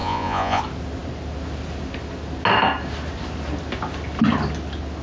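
The last of a water pour into a glass fades right at the start. Then comes a sharp knock about two and a half seconds in and a softer thump about four and a half seconds in, as the glass and the plastic water jug are handled on a stone countertop.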